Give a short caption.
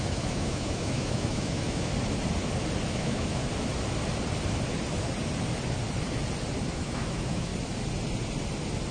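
Iguazu Falls waterfall: water pouring down in a loud, steady, even rush of noise.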